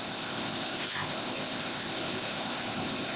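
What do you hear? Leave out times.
JCB 3DX backhoe loader's diesel engine running steadily under load while the backhoe digs, with a few short sharp clicks.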